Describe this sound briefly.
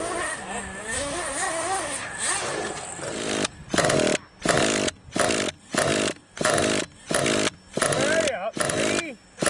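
Small nitro glow engines of RC buggies revving and buzzing at a high pitch, rising and falling with the throttle as the cars run.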